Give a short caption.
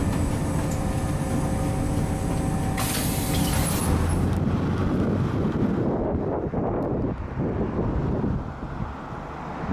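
Cabin sound of a Nissan Diesel U-RM210GSN route bus under way: its FE6 six-cylinder diesel engine running steadily under road noise, with rattles from the body.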